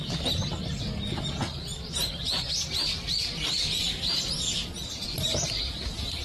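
A small bird chirping, a run of short repeated notes about three a second, with a single sharp click about five seconds in.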